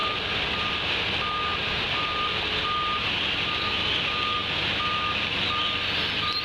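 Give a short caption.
Steady rain hiss on the nest and surrounding leaves.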